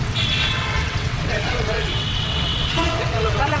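Road traffic rumbling steadily, with a short vehicle horn toot about half a second in and a longer horn sound from about two seconds in, under background voices.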